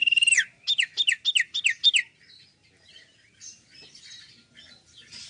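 Common iora (sirtu/cipoh) singing. It gives one loud, level whistle held for nearly a second that drops at its end, then a quick run of six downward-slurred whistled notes, about four a second. After that there are only faint chirps.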